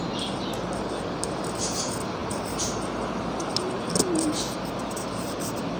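Eggs with chopped green chilli and onion being beaten by hand in a plastic bowl: faint, irregular taps and scrapes of the utensil over a steady background hiss. A brief falling call sounds about three and a half seconds in.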